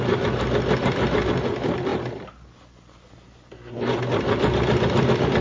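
Baby Lock BL9 mechanical home sewing machine stitching through a thick denim jeans hem at the side seam, a fast, even run of stitches. It stops for about a second midway, then starts stitching again.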